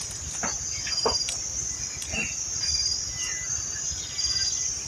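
Steady high-pitched chorus of insects, with short chirps repeating over it, above a low rumble. A few short knocks come through, the sharpest about a second in.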